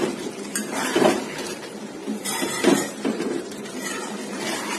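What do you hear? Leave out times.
Metal spoon stirring a thick potato and soybean curry in a metal kadhai.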